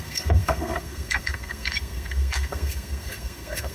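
Light, irregular clicks and taps of a scooter's plastic speed-controller box and wiring connectors being handled, with a soft thump about half a second in.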